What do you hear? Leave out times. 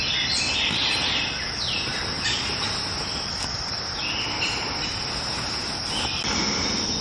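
Woodland ambience: a steady, high-pitched insect drone, with birds singing short repeated phrases on and off and a few faint clicks.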